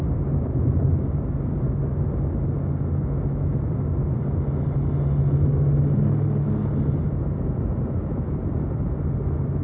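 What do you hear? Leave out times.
BMW E46 M3's inline-six, breathing through a Supersprint exhaust, running at a steady part-throttle cruise. Its exhaust drone holds an even pitch for most of the stretch, with only brief changes in note now and then.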